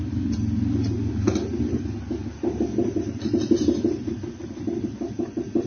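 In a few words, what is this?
gas torch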